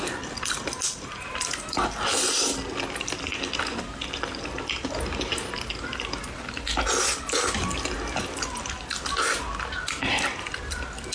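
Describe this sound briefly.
Close-up eating sounds of a person eating sauced noodles: wet chewing and mouth clicks, with several louder slurps scattered through.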